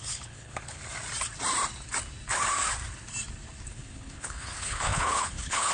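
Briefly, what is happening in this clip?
Wltoys 12428 RC crawler driven over rough dirt.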